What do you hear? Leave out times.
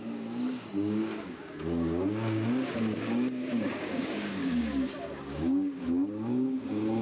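Maruti Gypsy 4x4's engine revving repeatedly as it drives through deep mud and water, the pitch rising and falling with the throttle, with mud and water splashing around the wheels.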